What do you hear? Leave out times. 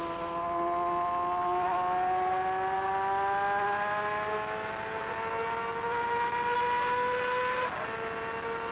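2020 Yamaha R6's 599 cc inline-four engine running at high revs under way, with wind rush.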